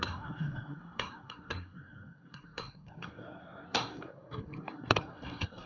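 Scattered light knocks and clicks of a rolling pin on a pastry board as dough is rolled out and the pin is set down, with a few sharper knocks about three and a half and four and a half seconds in.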